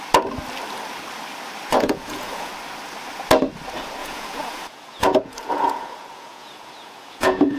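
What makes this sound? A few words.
wood knocking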